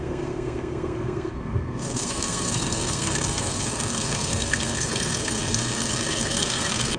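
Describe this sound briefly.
Tap water running into a metal bowl, rinsing a bunch of Shine Muscat grapes.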